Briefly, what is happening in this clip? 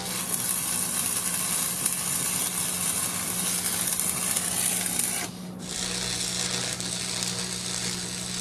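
Arc welding steel with a Lincoln 225 welder.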